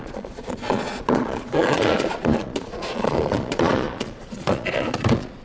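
Irregular clatter of knocks, clicks and scraping from plastic air-conditioner parts being pulled and handled as the PCB panel section is worked free.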